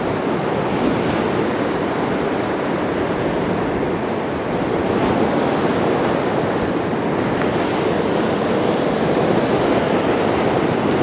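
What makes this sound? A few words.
ocean surf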